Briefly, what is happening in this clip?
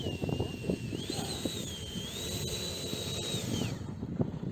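90 mm electric ducted fan (Wemotec Midi Fan Evo) on an RC jet whining, its pitch dipping and rising several times as the throttle is worked.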